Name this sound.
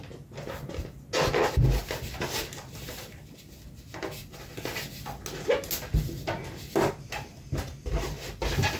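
balloon inflation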